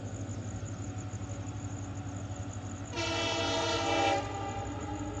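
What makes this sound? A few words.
train horn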